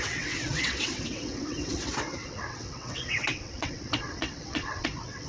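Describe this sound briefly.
Leafy branches rustling, with scattered sharp cracks and clicks of sticks being handled and fixed to a wooden stick frame.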